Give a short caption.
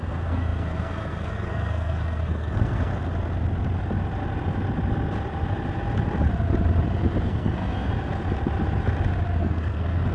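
Motor scooter riding along.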